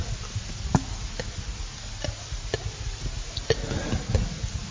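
Close-miked ASMR trigger sounds: irregular sharp clicks and light taps, about one a second, over soft low thumps.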